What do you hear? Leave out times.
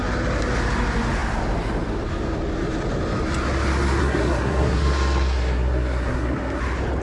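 Wind rushing over an action camera's microphone on a bicycle ride at speed, mixed with the sound of passing highway traffic.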